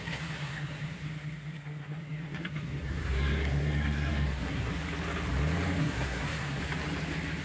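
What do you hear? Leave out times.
Off-road vehicle engine running steadily while driving along a rough trail.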